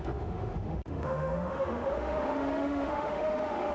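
Duramax turbo-diesel V8 in a Humvee accelerating hard, its engine note climbing in pitch and then holding as the truck drives past close by. The sound breaks briefly about a second in.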